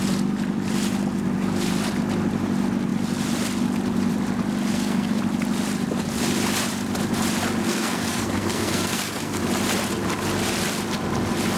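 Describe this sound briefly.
Motorboat engine running steadily, with water rushing past the hull and wind on the microphone.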